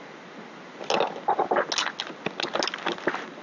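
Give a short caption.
Close handling noise at the microphone: a run of sharp clicks and crackles.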